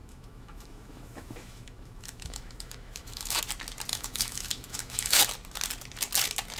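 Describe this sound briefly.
Foil trading-card pack wrapper crinkling and being torn open, with cards being handled.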